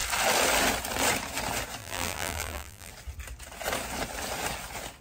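Thin tissue paper rustling and crinkling as it is unwrapped by hand, in uneven bursts that are loudest in the first second and a half and again around three to four seconds in.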